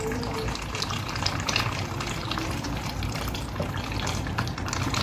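Water running and splashing steadily, with many small splashes throughout.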